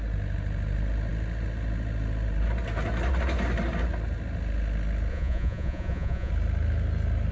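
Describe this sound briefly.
Doosan mini excavator's diesel engine running steadily as the machine digs and swings.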